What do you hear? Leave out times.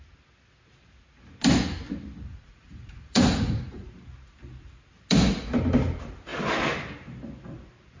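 Drawers being opened and shut.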